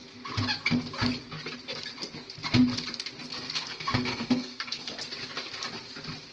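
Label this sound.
stirring pot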